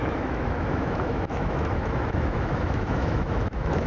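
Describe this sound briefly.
Steady road-vehicle noise: a continuous low rumble with a faint steady hum and no distinct events.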